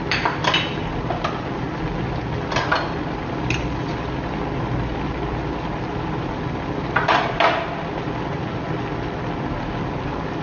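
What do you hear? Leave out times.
Metal spoon clinking against a steel wok and dishes.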